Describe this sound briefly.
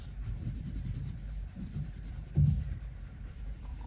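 A coloured pencil scratching softly on paper.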